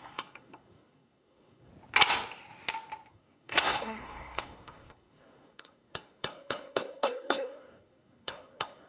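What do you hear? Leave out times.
Slide-hammer puller striking against the corroded input shaft housing of an outboard lower unit.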